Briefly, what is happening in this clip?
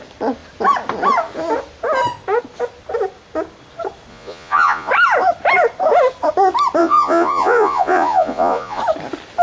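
Newborn flat-coated retriever puppies, about two weeks old, crying and yelping in many short, rapid calls.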